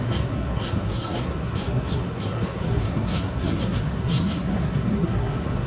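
Steady low background rumble with a faint steady whine, broken by short high-pitched chirps or ticks two or three times a second.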